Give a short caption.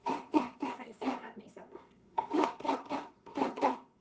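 Coconut half being grated on the serrated blade of a stool coconut grater (kudkuran).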